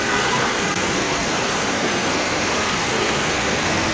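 Floodwater rushing steadily through a flooded underground car park.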